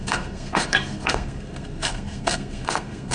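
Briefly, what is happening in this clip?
Chef's knife chopping carrots on a bamboo cutting board.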